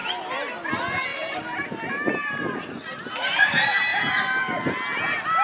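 Several high voices of field hockey players and spectators shouting and calling over one another, louder from about three seconds in, with a few sharp clicks among them.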